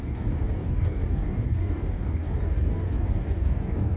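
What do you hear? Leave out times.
A car driving slowly over a snow-covered parking lot, heard from inside the cabin: a steady low rumble of engine and tyres on snow.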